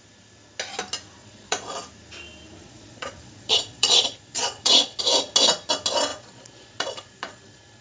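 Spatula scraping cooked onion-tomato masala out of a pan and knocking against the rim of a steel mixer-grinder jar. A string of short scrapes and taps starts about half a second in and comes quickest in the middle.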